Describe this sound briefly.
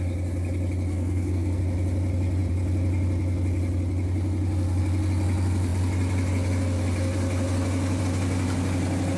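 A car engine idling steadily, loud and close, with an even low throb that holds throughout.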